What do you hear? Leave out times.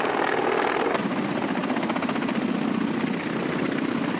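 Military helicopters' rotors and turbine engines running, in several shots cut together.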